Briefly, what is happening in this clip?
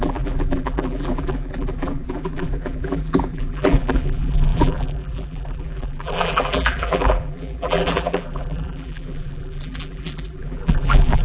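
Hand work on a jet ski's plastic console: scattered clicks and taps of a metal bolt and socket being handled, and thunks and bumps as parts are pressed into place.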